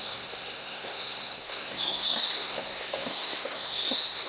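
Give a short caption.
Steady high-pitched insect chorus.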